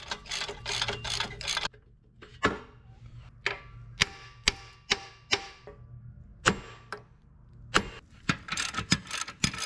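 Hand ratchet wrench clicking in quick runs as suspension nuts and bolts are worked loose, with single sharp metal knocks in between.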